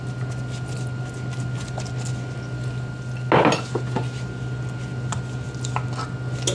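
Metal kitchen utensils clinking: one sharp clack about three seconds in, then light taps and scrapes of a metal spoon in a cast iron skillet, over a steady low hum.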